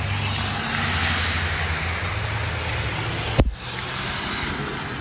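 Heavy rain hissing steadily, with a fire engine's engine rumbling low underneath as it pulls out. A single sharp thump about three and a half seconds in.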